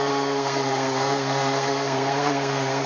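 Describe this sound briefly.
Two Stihl chainsaws, one at each end of an 87-inch bar, running at high revs under load as the mill rips a beech log lengthwise into a slab. The engine note holds steady with only a slight waver.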